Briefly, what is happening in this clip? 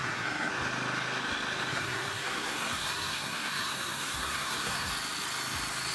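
Portable petrol generator engine running steadily under load.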